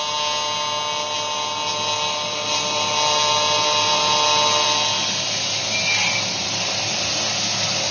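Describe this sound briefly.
Steady mechanical running noise of workshop machinery.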